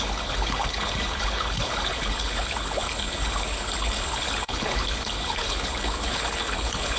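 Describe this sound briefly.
Stream flowing steadily.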